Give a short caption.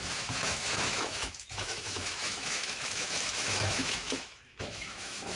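Plastic bag and foam packing rubbing, scraping and crinkling as an appliance is handled in its cardboard box.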